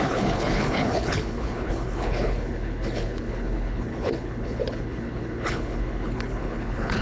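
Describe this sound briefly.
Dry uncooked rice rustling and pattering as a ferret digs and burrows through it in a plastic tub, in uneven spells with many short sharp clicks, the clicks sharper and more spaced in the last part.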